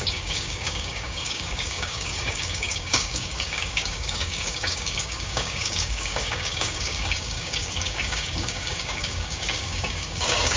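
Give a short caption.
Chicken pieces deep-frying in a small pot of oil.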